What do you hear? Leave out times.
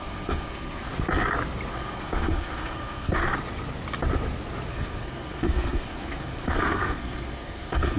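Kayak paddle strokes on an inflatable kayak.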